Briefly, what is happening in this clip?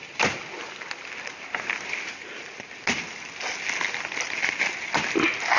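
Blade chopping into a tree trunk.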